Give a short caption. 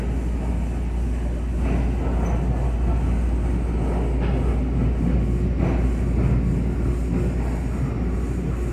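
Steady low rumble of a commuter train's railcar running, heard from inside the passenger cabin as it passes along a station platform.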